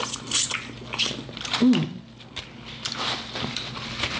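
Close-up eating sounds: crab leg shells cracking and crunching under teeth and fingers, with sucking and chewing as the meat is pulled out. A short vocal hum comes about two seconds in.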